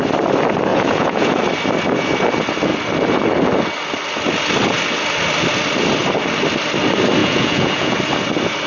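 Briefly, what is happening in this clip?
International DT466 inline-six turbo diesel engine of a bucket truck running, with a steady high whine over the engine noise.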